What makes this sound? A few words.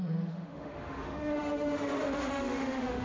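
race car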